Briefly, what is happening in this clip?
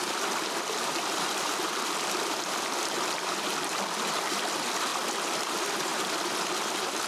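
Mountain stream rushing and splashing over boulders in small cascades: a steady, unbroken roar of running water.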